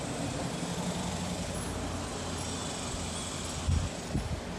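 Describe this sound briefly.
Outdoor background with a steady low rumble and a few faint, brief high peeps.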